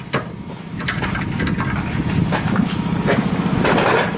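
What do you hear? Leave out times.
Cordless drill driving self-drilling screws into a school bus's sheet-metal side panel.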